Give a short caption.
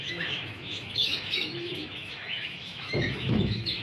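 Several caged green parakeets chirping and chattering in short, repeated calls.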